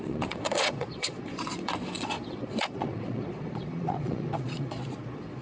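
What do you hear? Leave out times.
Hard plastic 3D-printed rotor cover being handled and opened.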